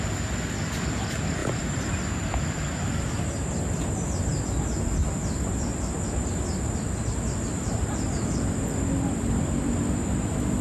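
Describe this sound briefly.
Crickets and other insects trilling steadily over a faint low background rumble.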